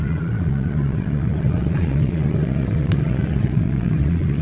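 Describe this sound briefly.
A steady low rumble, even in level throughout.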